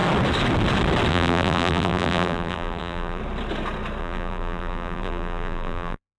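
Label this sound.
vehicle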